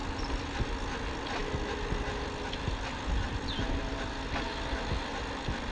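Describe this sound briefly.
Wind rushing over the microphone of a moving bicycle, with the bike rattling over the tarmac in many small low knocks.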